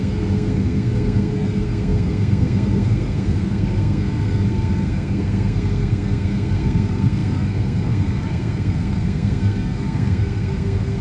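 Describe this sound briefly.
Jet airliner cabin noise heard from a window seat while taxiing: a steady low rumble from the engines running at low power, with a constant hum tone over it.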